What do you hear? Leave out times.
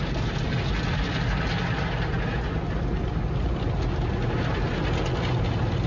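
Automatic car wash machinery running, heard from inside the car.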